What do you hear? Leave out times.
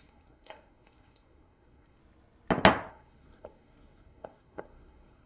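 Kitchen knife cutting peeled fruit on a wooden cutting board: a run of sharp, irregular knocks of the blade hitting the board.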